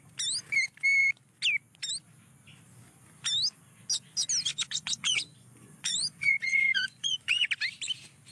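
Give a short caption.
Oriental magpie-robin calling close up.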